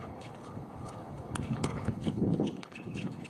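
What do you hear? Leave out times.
Pickleball rally: a hollow plastic ball struck back and forth off paddles, a string of sharp pocks at uneven intervals, each with a brief ringing tone.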